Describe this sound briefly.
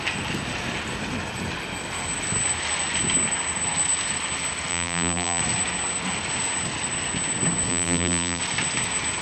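Ballast train's plough wagon dragging its blade through freshly dropped ballast as the train rolls slowly past: a steady scraping, grinding rumble of stone and wheels.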